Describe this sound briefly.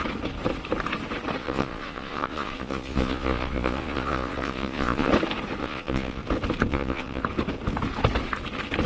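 Santa Cruz mountain bike clattering down a rough rock trail: tyres hammering over rock steps, with the frame and chain rattling in a dense run of quick knocks.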